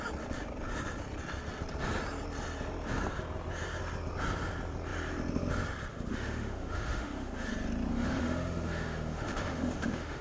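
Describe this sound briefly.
Beta 300 RR two-stroke enduro bike engine running at low, uneven revs as it crawls over rock, the revs rising and falling with the throttle.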